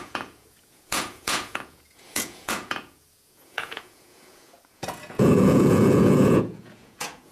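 Hand hammer striking a hot half-inch round steel bar on an anvil, about eight irregular blows over four seconds. Then a loud rushing noise lasts about a second.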